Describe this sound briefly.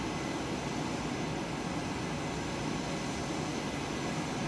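Boeing F/A-18 Super Hornet jet engines running steadily on the ground: a constant loud roar with a high, even whine over it.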